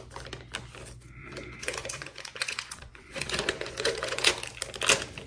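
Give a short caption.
Steel surgical instruments being handled.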